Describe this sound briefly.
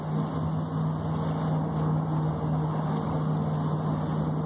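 Motorboat engine running steadily at speed, with water rushing and splashing against the hull in rough water.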